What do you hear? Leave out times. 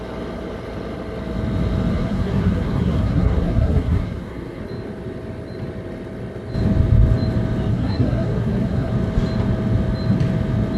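Royal Vision Vendor bottle-drop vending machine's delivery mechanism motors running through a calibration cycle over a steady hum.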